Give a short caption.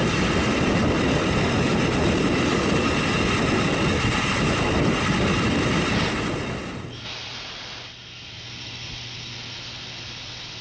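Steam locomotive No. 461 hissing steam.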